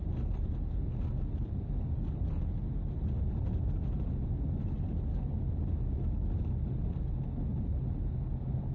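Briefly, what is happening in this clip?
Car driving along a narrow country road, heard from inside the cabin: a steady low rumble of tyres and engine, with occasional faint ticks.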